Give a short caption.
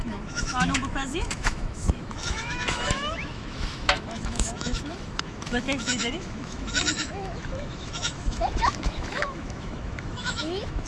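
Goats bleating now and then, with occasional sharp clicks and knocks.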